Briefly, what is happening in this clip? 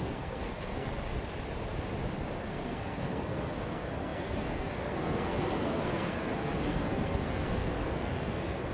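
Ocean surf breaking and washing over rocky shoreline, a steady rush, with wind buffeting the microphone.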